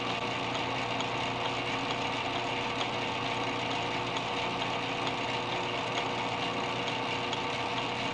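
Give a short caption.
Metal lathe running steadily while machining a small soft-steel bolt, its motor and gearing giving an unbroken hum with several steady tones.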